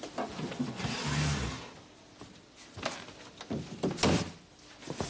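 Scattered knocks and a rustle of movement about a second in, with one sharp thump just after four seconds, the loudest sound.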